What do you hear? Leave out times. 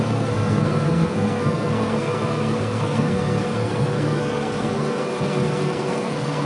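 Steady mechanical running noise of paper straw production machinery, the drying and single-straw packing machines working continuously, with a faint steady hum in it.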